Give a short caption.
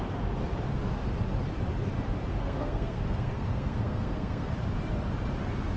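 Steady city street noise, road traffic with a low rumble, with no single event standing out.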